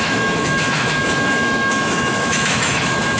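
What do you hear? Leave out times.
Freight train of autorack cars rolling past close by: a steady rumble and clatter of steel wheels on the rails.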